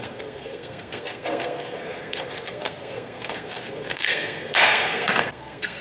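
A kitchen knife cutting and peeling the tough rind off a tagiri fruit: scattered small scrapes and ticks, then two louder rasping strokes near the end, the longer one about four and a half seconds in.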